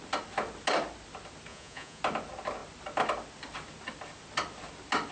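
Screwdriver working a terminal screw on a consumer unit's earth bus bar: a string of short, sharp metallic clicks at irregular spacing as the screw is turned down on the conductor.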